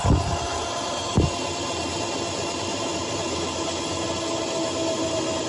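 Razor SX500 electric dirt bike's motor and chain drive running at a steady speed with a steady whine, powered at 48 volts on a 36-volt controller, its speed set by a potentiometer. Two or three sharp knocks in the first second and a half.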